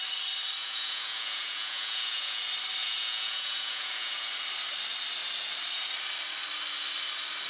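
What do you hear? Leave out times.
Handheld power drill running steadily, spinning a foam Mothers PowerBall polishing ball against a plastic headlight lens.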